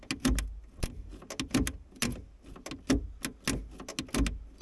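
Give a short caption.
Ratchet wrench working a bolt on a truck toolbox lid latch.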